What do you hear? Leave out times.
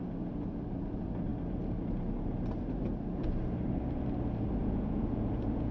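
Car engine and road noise heard from inside the cabin while driving on a city road. The engine note dips slightly.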